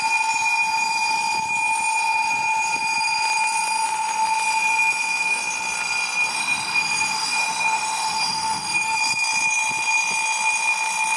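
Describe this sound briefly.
A loud, steady high-pitched tone with several overtones holds.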